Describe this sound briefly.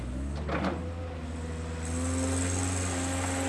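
Bobcat S175 skid-steer loader's diesel engine running steadily, heard close up.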